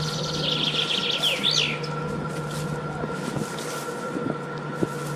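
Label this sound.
bird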